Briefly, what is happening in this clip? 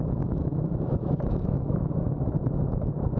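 Steady rush of wind over a handlebar-mounted camera's microphone on a road bike riding fast downhill, a constant low roar with no breaks.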